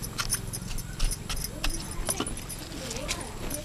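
Irregular sharp clicks and crackles of dry, papery leaf sheaths being torn and stripped by hand from the base of a ghuiya (taro) plant, over a low steady hum.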